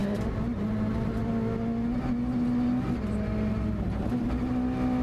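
Ford Fiesta WRC's 1.6-litre turbocharged four-cylinder engine running hard at high, steady revs, heard from inside the cabin. The pitch holds level, with short dips about three seconds in and again just after four seconds.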